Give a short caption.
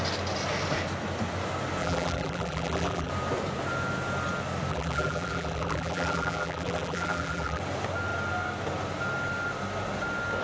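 Heavy diesel Caterpillar excavators running under load as they break up a concrete overpass, with steady crunching and cracking of concrete.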